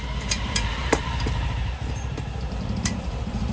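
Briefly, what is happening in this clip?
Sharp metallic clicks and clinks of hand pliers working on a metal cooking pan.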